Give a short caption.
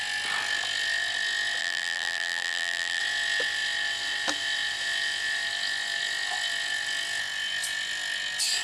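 Two refrigerator compressors used as an air compressor running steadily while charging an air tank: a constant hum with a high whine.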